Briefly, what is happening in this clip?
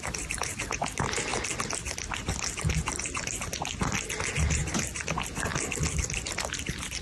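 Ginger cat purring while licking and sucking milk from a small pet nursing bottle's teat, with small wet tongue clicks.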